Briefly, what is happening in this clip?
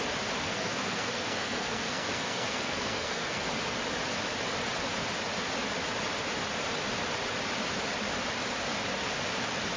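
Small waterfall on a rocky stream, water rushing steadily over the rocks.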